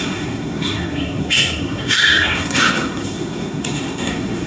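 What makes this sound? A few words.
budgerigar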